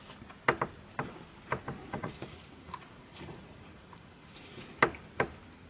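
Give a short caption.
Soldering iron tip working thin enamelled wire ends in a tin of rosin flux to tin them.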